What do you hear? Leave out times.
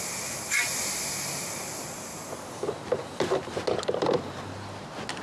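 Compressed air hissing into a welded aluminium radiator pipe held underwater for a leak test.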